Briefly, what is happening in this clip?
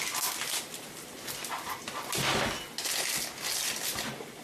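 Thin plastic wrapping crinkling and crackling in short irregular rustles as it is worked off a headset's microphone boom.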